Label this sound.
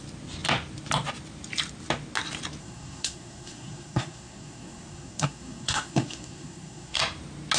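slime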